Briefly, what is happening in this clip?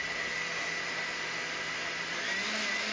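Motor base of a vintage Oster Regency Kitchen Center switched on and running with a steady whine.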